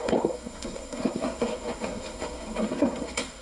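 Screws being undone by hand from the side of a sheet-metal transfer switch case: irregular small clicks and scrapes of metal, with a few sharper knocks near the start.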